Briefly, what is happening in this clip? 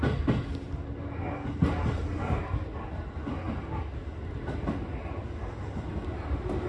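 Interior running sound of a JR 205-series electric train: a steady rumble of steel wheels on rail, with scattered clicks over joints and points.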